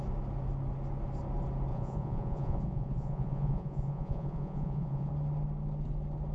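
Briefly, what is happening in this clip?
5th-generation Chevrolet Camaro driving, with steady engine drone and road noise.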